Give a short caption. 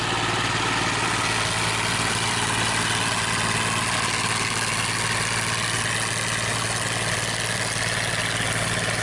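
New Idea 705 Uni System with a Uni Chopper forage harvester running steadily under load while cutting corn and blowing silage into a forage wagon: a constant engine and machinery drone that holds an even level and pitch.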